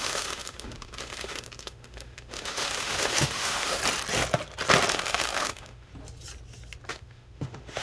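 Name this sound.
plastic bag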